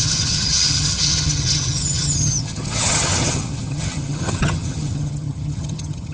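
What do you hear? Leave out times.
A long drawn hit from a glass hand pipe.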